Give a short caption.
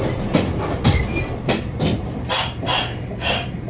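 Meitetsu electric train heard from inside the car as it runs.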